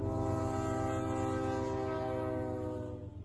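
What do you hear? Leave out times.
Norfolk Southern diesel freight locomotives passing with the horn blowing: a long, loud multi-note chord over the steady low run of the diesel engines.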